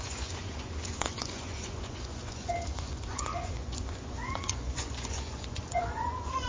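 Store background: a steady low hum with brief faint distant voices and scattered small clicks and rustles.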